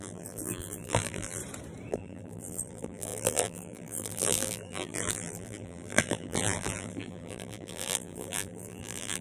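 Fibrous husk of a sprouted coconut being pulled and torn off by hand: irregular crackling rips and scrapes with a few sharper snaps.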